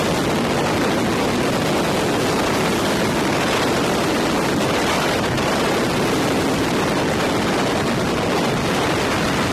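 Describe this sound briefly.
Loud, steady roar of freefall wind blasting a helmet camera's microphone during a skydive.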